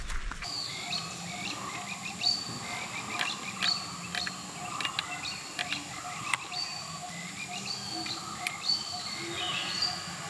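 Forest ambience: several birds calling in short whistled notes, over a steady high insect hum and a soft low call repeating about three times a second. Footsteps sound at the very start.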